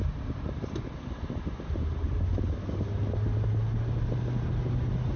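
Car cabin noise while driving: a low road rumble and engine hum, with a steady low drone through the middle.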